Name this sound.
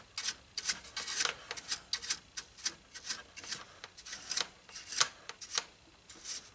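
scrubbing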